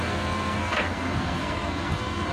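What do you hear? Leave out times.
Caterpillar 320 hydraulic excavator's diesel engine running steadily as the machine digs.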